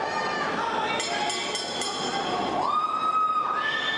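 Crowd of spectators shouting and cheering, many voices calling out at once, with one long held shout about three seconds in.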